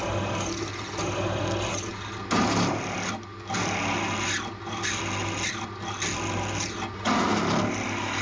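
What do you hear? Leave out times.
Pillar drill running at about 1000 RPM with a twist drill boring into a steel bar.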